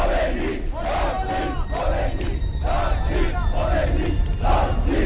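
A large crowd chanting and shouting in unison, loud, its calls coming in a steady beat of about two a second.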